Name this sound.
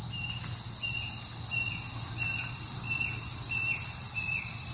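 bird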